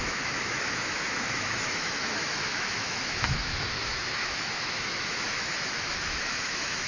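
Waterfall plunging down a high rock cliff onto boulders, a steady, even rush of falling water and spray. A single brief click sounds about three and a half seconds in.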